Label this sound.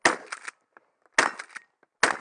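shotgun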